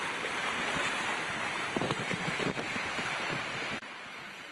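Wind buffeting the microphone and water rushing and splashing along a sailing trimaran's hull, with a few heavier splashes around the middle. It cuts off suddenly near the end.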